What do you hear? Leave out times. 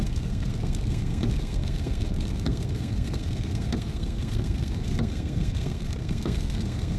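Heavy rain beating on a car as it drives through a storm, over a steady low road-and-wind rumble.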